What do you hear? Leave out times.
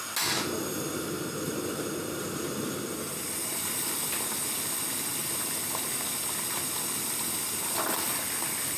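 Water at a rolling boil, bubbling steadily in a stainless steel pot while tteokbokki rice cakes are blanched.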